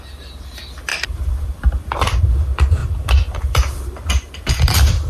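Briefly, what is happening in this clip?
Plastic parts of a smartphone vlogging hand grip being handled and fitted together.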